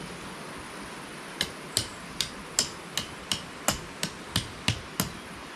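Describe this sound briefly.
Metal tent pegs being hammered into the ground.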